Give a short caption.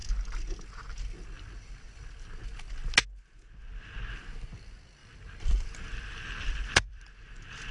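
Mountain bike descending a rough dirt trail, heard from a helmet camera: a constant rumble and rattle from the bumpy ride with wind on the microphone.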